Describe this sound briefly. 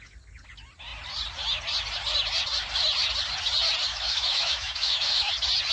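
A loud chorus of jungle bush quail calls, the lure sound played to draw quails into the traps.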